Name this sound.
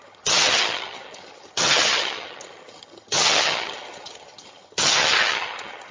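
gunshot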